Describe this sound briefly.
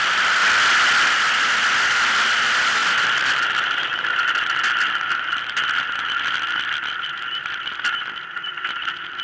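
Autocross buggy's engine running hard, a loud, steady high-pitched whine.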